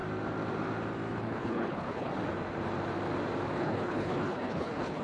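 TVS Apache RTR 160 4V's 159.7 cc single-cylinder oil-cooled engine running steadily while the motorcycle is ridden at speed, with wind and road rush over it, heard from on the bike.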